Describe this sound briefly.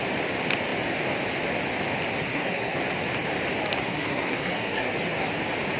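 Water rushing over a dam spillway.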